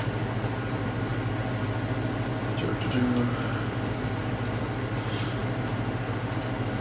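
Steady low machine hum, with a few faint clicks and taps scattered through it.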